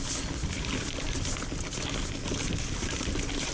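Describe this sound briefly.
Wind buffeting a GoPro action camera's microphone over the steady rumble of single-speed hardtail mountain-bike tyres rolling on dirt singletrack.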